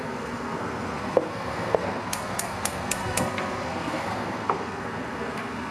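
A wooden spoon stirring tomato sauce in a large stainless steel stockpot, knocking now and then against the pot, over a steady rushing noise. About two seconds in comes a quick run of five sharp, high clicks, about four a second.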